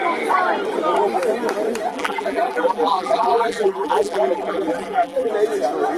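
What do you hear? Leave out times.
Many voices talking at once around a rugby pitch: a steady babble of overlapping chatter from spectators and players, with no single voice standing out.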